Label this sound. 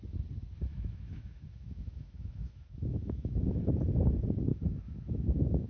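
wind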